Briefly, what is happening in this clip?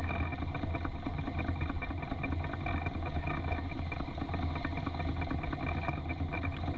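Miniature live-steam model of an Isle of Man Railway locomotive running steadily along its track, its exhaust, wheels and motion making a continuous mechanical noise heard close up at the front of the engine.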